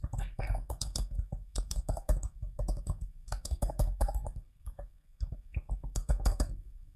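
Typing on a computer keyboard: a quick, uneven run of key clicks, with a short pause about four and a half seconds in.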